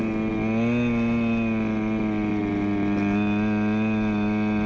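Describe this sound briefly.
Go-Ped stand-up scooter's small two-stroke engine running steadily at high speed while under way.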